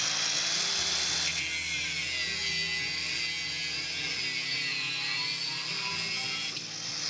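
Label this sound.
angle grinder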